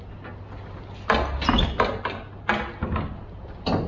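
Several separate sharp clunks and clatters, as of metal gear being handled at the side of a curtainside lorry, over a steady low engine hum.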